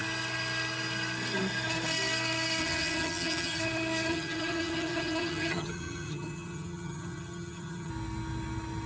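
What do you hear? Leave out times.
CNC rotary engraving machine engraving a glass champagne bottle: a steady motor whine with several held tones.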